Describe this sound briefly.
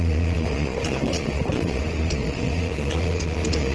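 Volvo EC210B crawler excavator's diesel engine running steadily under work as the loaded bucket is raised.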